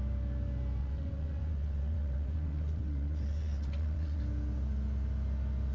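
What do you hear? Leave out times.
Caterpillar 309 excavator's diesel engine running steadily under load, heard inside the cab, with the hydraulic tones wavering as the boom and bucket move. A few sharp clanks, and a short hiss as a bucket of dirt is dumped.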